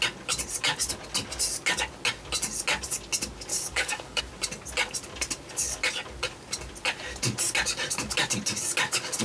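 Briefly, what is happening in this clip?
A funk drum groove imitated with the mouth, beatbox-style: a quick rhythm of sharp clicks and hissing hi-hat-like ticks, played fast enough to turn into a drum and bass beat.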